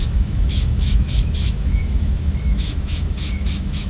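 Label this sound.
bird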